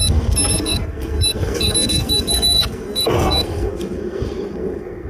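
Spinning reel's drag giving line to a hooked fish in rapid short bursts of a high, ringing buzz that stop about three seconds in. A brief louder sound follows just after, over wind rumble on the microphone.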